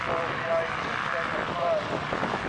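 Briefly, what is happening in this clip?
Several motocross bikes racing past, their engines revving with the pitch climbing and dropping.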